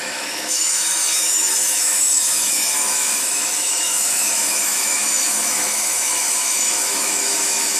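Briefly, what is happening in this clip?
Benchtop table saw running and cutting through a wooden pallet slat at a bevel of about 36 degrees.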